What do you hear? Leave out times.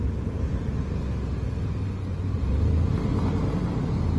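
Old-body-style Chevrolet W/T 1500 pickup's engine running at low revs.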